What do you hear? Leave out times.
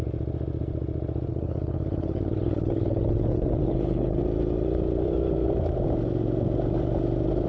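Honda NC700's 670 cc parallel-twin engine running under a rider on a rough dirt road.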